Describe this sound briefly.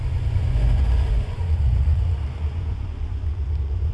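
A car door shuts.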